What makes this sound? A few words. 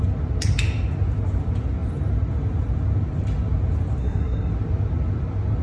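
clicker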